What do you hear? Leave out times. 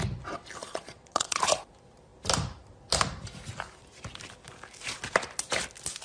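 Hands squeezing and pressing slime packed with water beads, making rapid little crackles and pops.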